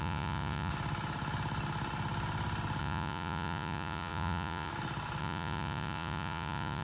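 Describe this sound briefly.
A small engine running steadily at a constant speed, an even hum that does not change.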